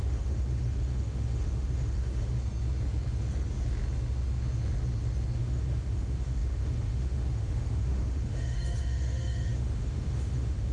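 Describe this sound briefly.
Steady low rumble inside an electric train's driver's cab running at speed.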